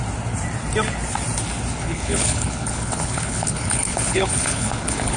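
Light metallic clicks and clinks, a few a second in an uneven rhythm, starting about halfway through, from a dog's leash and collar hardware as handler and dog walk off, over a steady low outdoor rumble.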